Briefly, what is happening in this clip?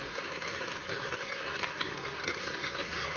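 Electric countertop blender running steadily at speed, its motor humming as it blends avocado with milk and sugar into a milkshake.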